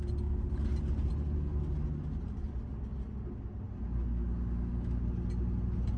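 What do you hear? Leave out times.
Steady traffic and engine noise under a covered bus terminal.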